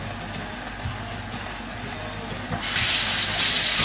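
Kitchen sink tap turned on and running as hands are rinsed under it, starting near the end.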